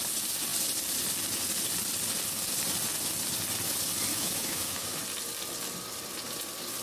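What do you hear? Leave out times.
Pork frying in a discada, a cowboy wok made from a steel plow disc, with a steady sizzle. A few short clatters of stirring break in now and then.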